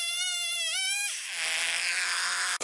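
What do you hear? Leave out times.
Stihl MS 170 two-stroke chainsaw ripping lengthwise along a log in a chainsaw mini mill.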